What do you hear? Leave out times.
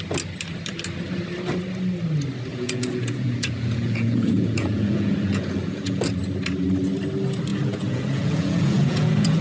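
VW 1.9 SDI diesel engine being turned over by hand with a tool on the crankshaft to check the new timing belt's timing.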